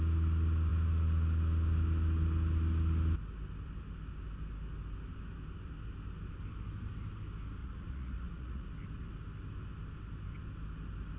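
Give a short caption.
Cabin noise of a Cessna 152 in flight: its four-cylinder Lycoming engine and propeller drone steadily at one constant pitch.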